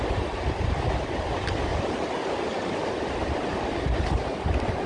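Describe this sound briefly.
Steady rush of a rocky mountain river flowing over stones below.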